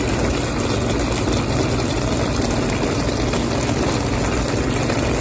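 Yellow rice boiling in a pot: a steady bubbling of the cooking water, which the rice has not yet absorbed, so the rice is still cooking.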